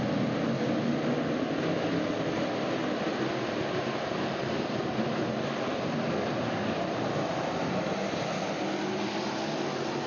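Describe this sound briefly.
Several dirt-track stock cars racing around the oval together: a steady, loud drone of multiple engines running at speed.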